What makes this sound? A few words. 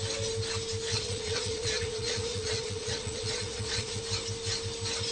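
spatula scraping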